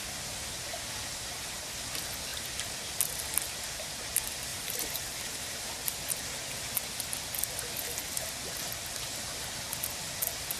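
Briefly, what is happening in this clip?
Gray squirrel cracking and chewing sunflower seeds close by: irregular, sharp little clicks over a steady outdoor hiss.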